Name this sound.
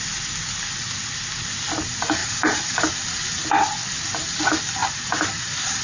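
frying food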